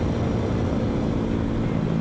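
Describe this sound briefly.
Boom Vader minibike's single-cylinder four-stroke engine, bored out to 141cc, running under way.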